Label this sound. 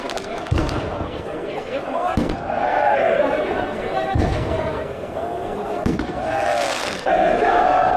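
firecracker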